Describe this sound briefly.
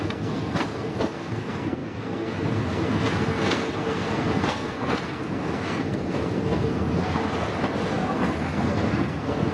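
State Railway of Thailand passenger train running slowly on a curve, heard from aboard: a steady rumble of the coaches with repeated clacks as the wheels cross rail joints and points.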